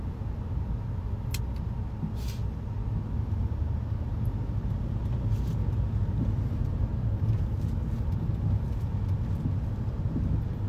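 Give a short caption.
Steady low rumble of a passenger van heard from inside its cabin.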